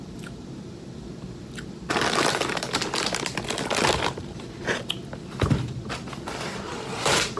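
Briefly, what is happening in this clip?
Fried pork skins crunching as they are bitten and chewed, mixed with the crinkling of a plastic snack bag, in irregular bursts.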